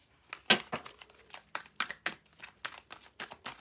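Tarot deck being shuffled by hand, a run of sharp, irregular clicks and slaps of cards starting about half a second in.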